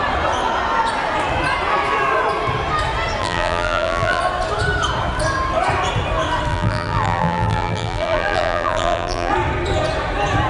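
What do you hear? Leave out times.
Basketball bouncing on a gym's hardwood floor during play, amid the voices of players and spectators echoing around a large gym.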